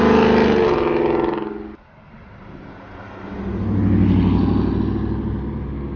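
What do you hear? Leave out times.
Supercharged Ford Coyote 5.0 V8 with a GT500 blower, in a 2020 F-150 pickup, accelerating past with its pitch rising.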